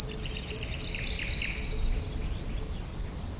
Valonsadero, Soria, Spain - Grilos em Valonsadero - Crickets chirping in Valonsadero
Crickets chirping during the day time in the Valonsadero Natural park, Soria, Spain. Recorded in the Spring of 2012, as part of the Douro Soundscape Project.
16 April 2012